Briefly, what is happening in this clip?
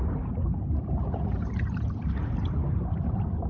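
Underwater ambience: a low rumbling wash of water with faint gurgles.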